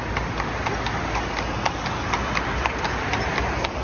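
Carriage horse's shod hooves clip-clopping on asphalt at a walk, about two or three hoof strikes a second, over a steady low rumble.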